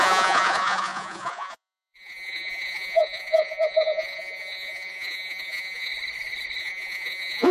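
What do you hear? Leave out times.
Spooky night ambience: owl hooting over a steady high insect trill.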